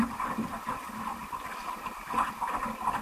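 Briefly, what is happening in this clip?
Steady wind and water noise on a camera aboard a sailing dinghy under way.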